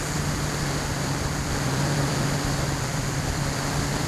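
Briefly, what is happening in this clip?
Electric motor and propeller of an FMS Bf-109 RC warbird, heard from a camera on the model itself over a rush of wind.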